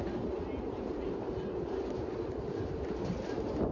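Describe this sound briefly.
Narrow-gauge light railway train running steadily, heard from aboard a carriage: a continuous rumble of the running gear with the wheels clicking over the rail joints.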